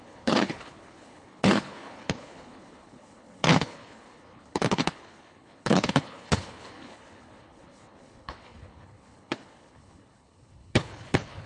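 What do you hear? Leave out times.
Daytime fireworks: aerial shells bursting overhead with sharp bangs, each trailing off in an echo.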